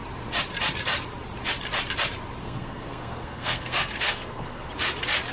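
Hand-held spray bottle misting hair: short hissing sprays in quick sets of three, four sets in all.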